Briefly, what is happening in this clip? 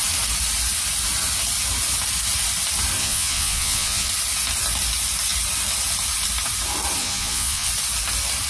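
Steak frying in butter in a Hexclad frying pan: a steady sizzle with a few small pops.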